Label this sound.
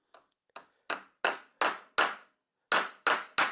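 drill press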